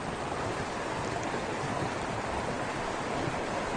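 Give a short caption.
Small rocky mountain creek running steadily over stones and a shallow riffle.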